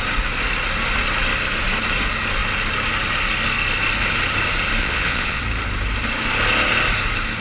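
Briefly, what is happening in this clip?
A 2003 Polaris Sportsman 500 HO 6x6 ATV's single-cylinder four-stroke engine running steadily while the machine is ridden along a dirt trail. Its speed changes now and then, with a few brief swells in level.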